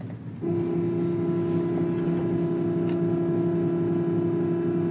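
CNC router's axis stepper motors whining at one steady pitch as the machine slowly drives the bit toward the touch plate on an automatic Y-axis probing move. The whine starts just under a second in.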